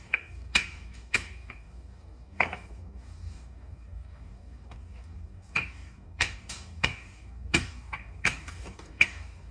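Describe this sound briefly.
Wooden rolling pin with handles clacking sharply as it is rolled back and forth over pie-crust dough on a floured countertop.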